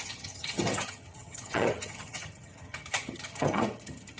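A few separate sharp clicks and ticks from a nonstick frying pan of cooking oil heating on a gas stove, the loudest about halfway through, over a faint hiss.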